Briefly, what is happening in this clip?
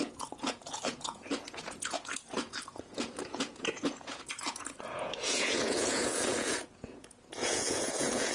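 Close-miked chewing and wet mouth sounds of someone eating malatang noodle soup: a steady run of small clicks and smacks.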